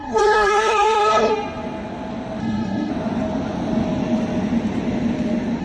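Horn of the 13233 Intercity Express's locomotive sounding one blast of about a second, loud and steady in pitch. It is followed by the steady rumble of the train's coaches running past.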